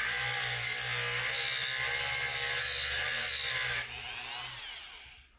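High-speed rotary tool cutting a groove across a strip of steel office staples: a steady motor whine with a grinding hiss. About three and a half seconds in it comes off the work and winds down to a stop.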